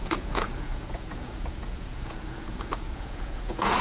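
A few soft clicks and handling noises from a hand moving around a small oscilloscope fitted with a ferrocell, the loudest a short crackly click near the end, over a steady low hum and a faint high whine.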